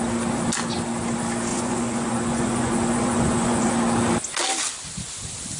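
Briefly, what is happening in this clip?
Crosman 760 Pumpmaster pump-up pellet rifle firing at soda bottles and cans.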